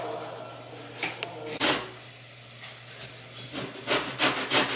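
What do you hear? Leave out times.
An orange being zested on a metal box grater.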